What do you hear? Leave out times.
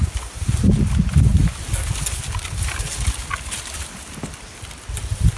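Old bramble canes being pulled out from behind wall wires and dragged through their leaves: irregular rustling with scattered small cracks, over bursts of low rumbling.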